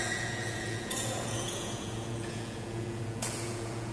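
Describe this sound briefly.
Badminton rackets striking a shuttlecock in a doubles rally: three sharp hits, over a steady low hum.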